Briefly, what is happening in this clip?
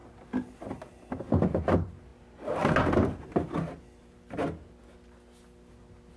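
Handling noise as a cordless screwdriver body is set down and slid into place on a wooden cabinet shelf.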